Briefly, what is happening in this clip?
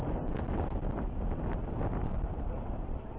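Wind buffeting the microphone: a loud, low, gusting rush.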